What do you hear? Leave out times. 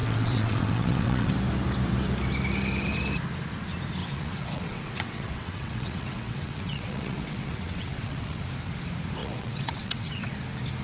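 A steady low engine-like hum.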